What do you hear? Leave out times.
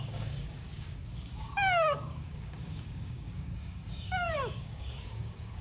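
Baby macaque calling.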